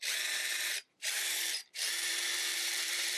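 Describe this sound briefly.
Ridgid 18 V subcompact brushless impact driver running free with no bit and no load, in three trigger pulls.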